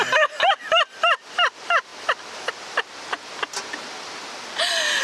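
Women laughing hard: a quick run of short "ha" bursts for about three seconds, then a breathy, wheezing gasp near the end as the laugh trails off.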